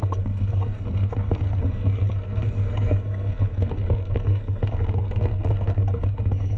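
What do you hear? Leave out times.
Mountain bike ride noise on an on-board action camera: a heavy, steady rumble of wind and vibration with frequent rattles and knocks as the bike runs over bumpy grass and dirt trail.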